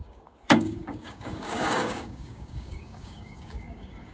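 A sharp knock with a brief ring, then a scraping rub: a Land Rover Series 3's bonnet panel being lifted off its hinges and handled.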